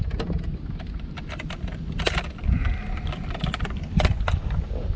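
Irregular light clicks and taps, several to a second, over a steady low rumble; the sharpest click comes right at the start.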